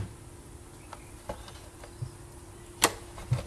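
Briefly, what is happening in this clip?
Hard plastic housing parts of a coffee maker being handled and fitted together: scattered irregular clicks and knocks.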